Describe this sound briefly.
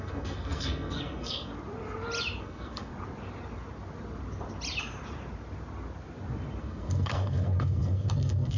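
Small birds chirping on and off.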